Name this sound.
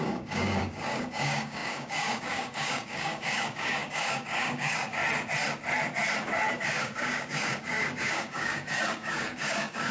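hand saw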